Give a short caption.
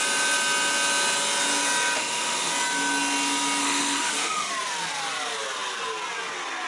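Hoover SteamVac upright carpet cleaner switched on.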